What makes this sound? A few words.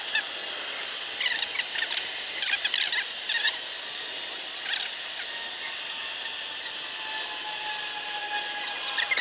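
bird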